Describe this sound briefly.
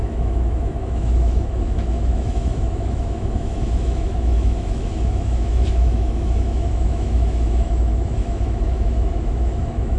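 Steady low rumble of an Amtrak California Zephyr passenger car rolling along the track, heard from inside the car, with a constant hum over it.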